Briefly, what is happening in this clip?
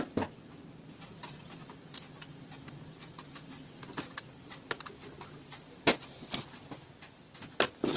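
Irregular sharp plastic clicks and snaps from a Dell Inspiron 14 3000-series laptop's palmrest cover being pried and unclipped from its base. A faint low hum sits underneath.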